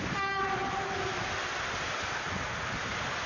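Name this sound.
locomotive horn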